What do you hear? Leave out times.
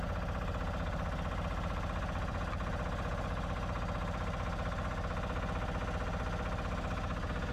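Fishing boat's engine running steadily at an even pace.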